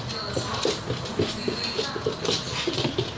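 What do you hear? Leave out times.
Labrador puppy's claws clicking and pattering on a laminate floor as it walks about: light, irregular taps, a few louder than the rest.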